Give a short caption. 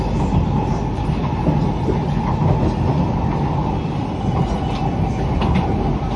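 Cabin running noise of a Kawasaki–CRRC Qingdao Sifang C151B electric multiple unit travelling at speed: a steady rumble of wheels on rail under a steady tone, with a few short sharp clicks.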